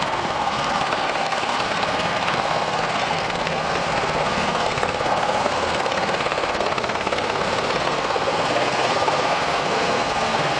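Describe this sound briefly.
UH-60 Black Hawk helicopter flying low overhead with a Humvee slung beneath it, its rotor and turbine noise loud and steady.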